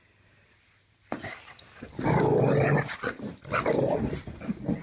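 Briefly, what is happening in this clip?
Pit bull growling in play.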